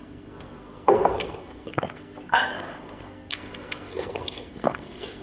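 Close-miked eating sounds: chewing and mouth noises as meat is eaten, with two louder sudden sounds about a second and two seconds in and a few small clicks after.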